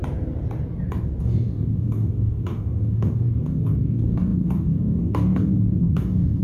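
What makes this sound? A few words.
stylus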